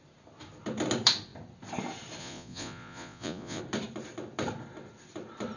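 Handling noises of a plastic water inlet hose coupling being hand-tightened onto a washing machine's inlet valve: scattered clicks, light knocks and rubbing, the sharpest click about a second in.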